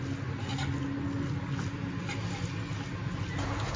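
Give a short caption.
A metal spoon stirring and mixing bibimbap in a wooden bowl, with scattered clicks and scrapes of the spoon against the bowl.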